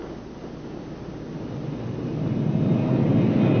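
Jet aircraft flying over in formation, their engine noise growing steadily louder as they approach.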